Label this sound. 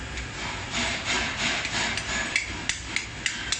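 forging hammer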